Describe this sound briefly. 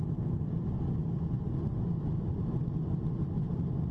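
Steady low cabin noise inside a Boeing 777-300ER climbing: its GE90-115B engines at climb thrust and the airflow over the fuselage, heard through the cabin window.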